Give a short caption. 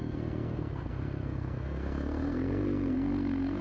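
Motocross bike engine heard from on the bike as it rides a dirt track, its pitch rising and falling over and over as the throttle opens and closes, with clatter from the bike over the rough ground.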